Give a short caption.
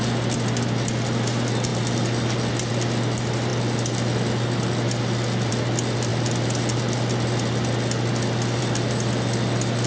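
Vibratory feeder humming steadily as it feeds wheat kernels, with a dense, continuous patter of small ticks and rattles from the kernels in the feeder.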